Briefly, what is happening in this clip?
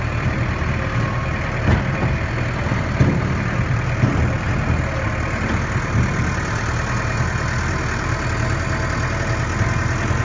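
An engine idling steadily: a low, even hum.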